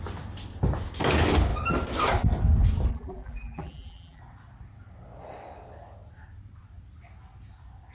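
A door being opened: a cluster of knocks and rattles lasting about two seconds, with one deeper thud in the middle.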